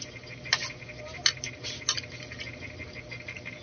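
Metal spoon and fork clinking and scraping on a plate while eating, with a few sharp clinks in the first half, over a steady low hum.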